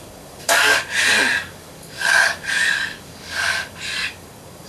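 A woman in labor breathing hard: three sharp in-and-out breaths, each pair fainter than the last.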